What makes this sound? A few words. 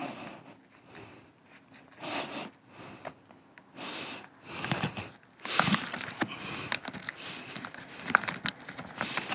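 clothing rustle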